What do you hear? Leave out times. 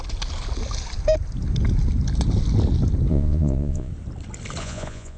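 Water sloshing and lapping against a camera held at the water's surface, with small splashes and wind buffeting the microphone.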